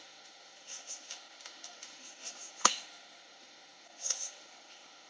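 Chef's knife slicing through a cooked steak on a wooden cutting board, with light scrapes and ticks of the blade against the board and one sharp knock about two and a half seconds in.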